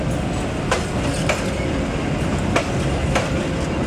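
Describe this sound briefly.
Indonesian KAI passenger coaches rolling past close by: a loud, steady rumble of steel wheels on the rails, with sharp clicks as the wheels cross rail joints.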